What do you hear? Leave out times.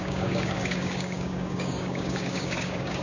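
A motor humming steadily at an even low pitch, with faint scattered ticks and splashes over it.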